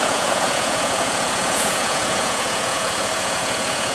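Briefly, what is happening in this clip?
Heavy diesel vehicles, a bus or truck, running steadily on a road over a constant rushing noise, with a few brief high hisses.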